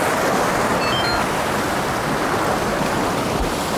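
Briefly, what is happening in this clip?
Surf washing and breaking over rocky reef, a steady rushing sea noise.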